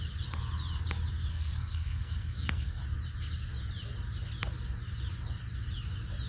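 Small birds chirping busily in the background, many short falling chirps, over a steady low rumble, with a few faint sharp clicks.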